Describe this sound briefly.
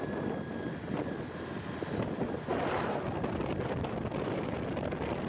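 Wind rushing over the microphone of a moving vehicle, with its engine running underneath.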